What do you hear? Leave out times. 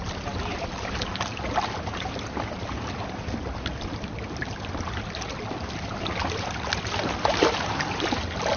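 Seawater washing and lapping against concrete breakwater blocks: a steady wash with small scattered splashes.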